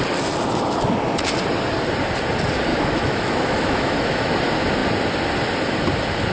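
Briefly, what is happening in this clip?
Surf breaking and washing up the beach, mixed with wind on the phone's microphone, a steady rushing noise.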